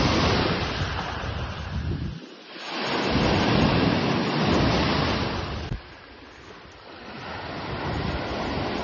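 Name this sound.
ocean waves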